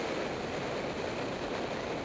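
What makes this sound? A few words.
wind noise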